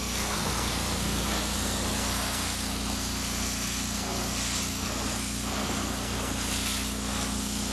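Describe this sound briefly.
Pressure washer jet hissing steadily as it blasts dirt off an old pickup truck's painted hood and grille, over a steady low hum.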